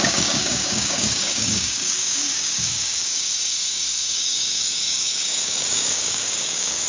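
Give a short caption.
Emax 10 hp belt-driven air compressor pump running steadily under load.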